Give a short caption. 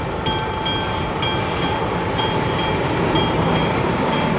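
Vintage Škoda railcar M 274.004 "Modrý šíp" and its trailer car running past.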